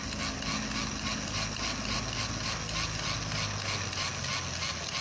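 A canal boat's engine running low and fading away about three and a half seconds in, over a steady hiss of churned water.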